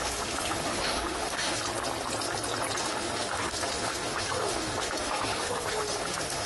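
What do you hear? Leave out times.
Thick tomato and pepper sauce boiling in a stainless steel pot.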